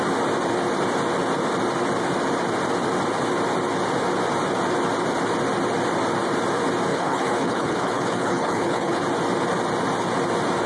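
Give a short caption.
Laser engraving machine running as it burns a logo into a wooden barrel head: a steady rushing air noise from its exhaust and air-assist blowers, with no breaks.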